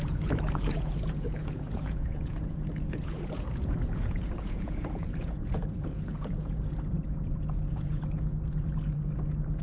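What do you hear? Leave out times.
A kayak being paddled, with the paddle blades dipping and splashing in irregular strokes over a steady low rumble of wind on the microphone and a constant low hum.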